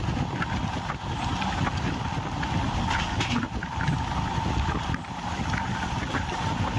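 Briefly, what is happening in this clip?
Passenger train running on the move: a steady rumble of the coaches with a thin, constant high hum over it and a few faint ticks.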